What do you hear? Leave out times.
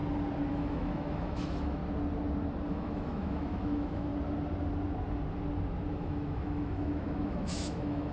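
Steady rumble and hum of a paint booth's ventilation. An Iwata WS400 spray gun spraying clear coat gives two short hisses of air.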